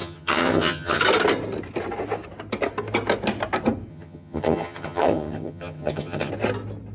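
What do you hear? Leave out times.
Hands working on aluminium wing-root parts and metal fuel-line fittings.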